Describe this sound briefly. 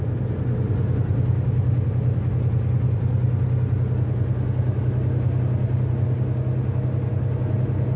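Steady road and engine noise inside a truck's cab while cruising at highway speed, a continuous low rumble.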